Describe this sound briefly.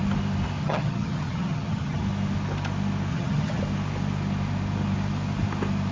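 A motor or engine running steadily with a low, even hum, with a few faint clicks now and then.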